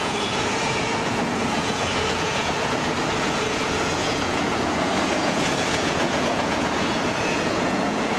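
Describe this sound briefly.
Freight train of autorack cars rolling past: a steady, unbroken noise of steel wheels on rail and rattling car bodies, with thin steady tones ringing above it.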